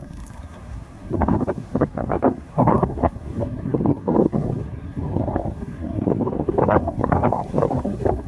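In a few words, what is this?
wind noise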